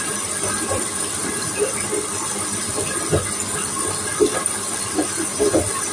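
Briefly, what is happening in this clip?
Hoover front-loading washing machine drum tumbling a wet load, with water sloshing and clothes dropping in irregular soft splashes and thuds, over a steady high hiss.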